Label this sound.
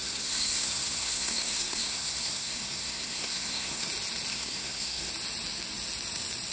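frying food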